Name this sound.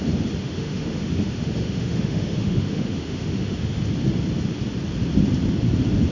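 thunder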